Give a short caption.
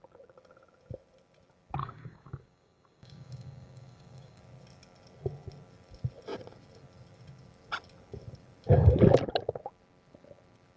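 Muffled underwater sound through a waterproof camera housing: scattered knocks and clicks and watery bubbling.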